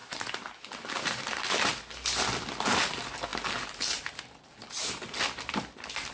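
Christmas wrapping paper crinkling and tearing in irregular bursts as a long present is unwrapped by hand.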